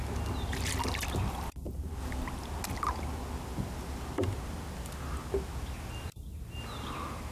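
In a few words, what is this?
kayak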